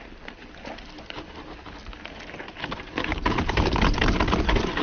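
Mountain bike rolling down a dirt singletrack: a dense crackle of tyres on dirt and small stones with the bike rattling. It gets much louder about three seconds in, with a low rumble added as the ride picks up speed.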